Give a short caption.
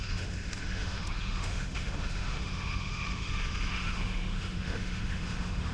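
Water trickling and splashing over a steady low hum.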